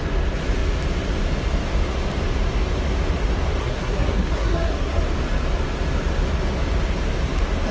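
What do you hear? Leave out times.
Boeing 777 freighter flight deck during the takeoff, engines at takeoff thrust.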